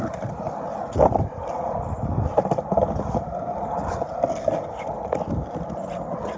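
Skateboard wheels rolling on a driveway: a steady rumble with frequent small clicks and knocks from the surface.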